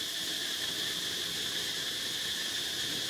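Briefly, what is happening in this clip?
Steady insect chorus, an unbroken high-pitched drone that holds the same pitch and level, with a fainter lower tone beneath it.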